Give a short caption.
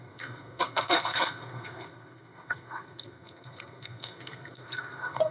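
Close handling noise.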